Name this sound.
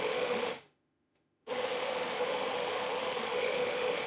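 blender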